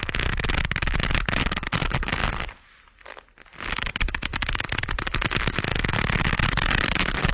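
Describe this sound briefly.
Leather gloves rubbed and worked against each other right at a binaural microphone, with a dense crackling rustle.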